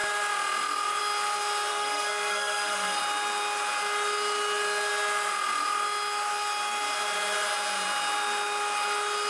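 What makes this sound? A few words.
CNC router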